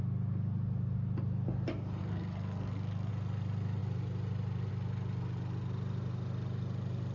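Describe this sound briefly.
2018 Honda Civic Sport's 1.5-litre turbocharged four-cylinder engine idling steadily, with three sharp knocks along the way.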